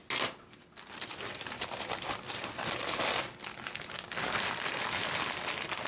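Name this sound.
plastic bag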